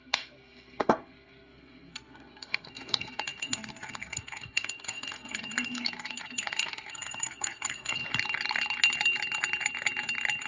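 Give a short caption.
Metal teaspoon stirring in a glass tumbler: quick, dense clinking against the sides with a steady ringing tone, in several spells with short pauses between them.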